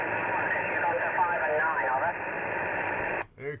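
An 11-metre CB radio receiver gives a loud, thin hiss of static with a weak, barely made-out voice in it: the distant English station's signal coming across the Atlantic. The static cuts off abruptly about three and a half seconds in, and a clear man's voice starts just before the end.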